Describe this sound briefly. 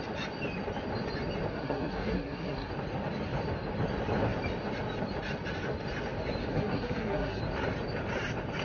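Kobelco SK500LC tracked excavator on the move, its steel tracks squealing and clanking under the diesel engine noise.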